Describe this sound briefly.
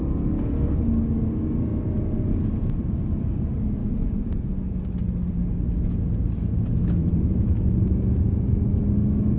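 BMW M3 E92's V8 engine heard from inside the cabin, pulling on track with its pitch climbing in long sweeps.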